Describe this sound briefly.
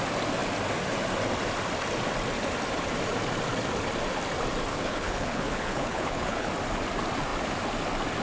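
Creek water rushing steadily over a rocky riffle.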